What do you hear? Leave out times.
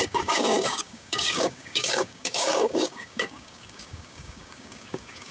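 Long metal spatula stirring and scraping a thick curry in a metal kadai.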